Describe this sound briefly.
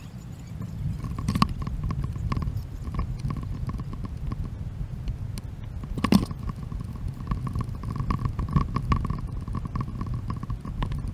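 Footsteps and handling noise from a camera carried along a dirt hiking trail: a low rumble with irregular crunching and four sharp knocks.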